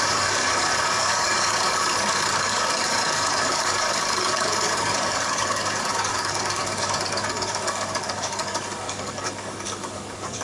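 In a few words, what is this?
Stirling engine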